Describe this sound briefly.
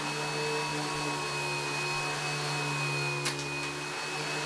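Yellow Eureka upright vacuum cleaner running steadily on carpet, a constant motor hum with a high whine over it. Scattered faint knocks.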